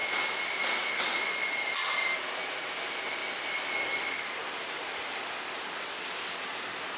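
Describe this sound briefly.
Small belt-driven bench lathe turning a steel bar: the machine runs steadily while the cutting tool gives a thin, steady whine against the spinning workpiece.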